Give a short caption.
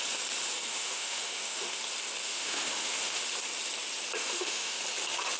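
Albacore tuna steaks searing in oil in a nonstick pan over medium-high heat, a steady frying sizzle.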